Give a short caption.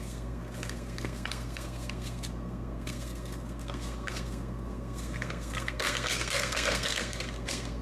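A paper seasoning packet crinkling as its dry mix is shaken into a glass measuring bowl.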